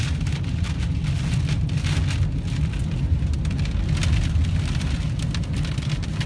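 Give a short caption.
Heavy rain pelting a vehicle's roof and windows, heard from inside the cabin.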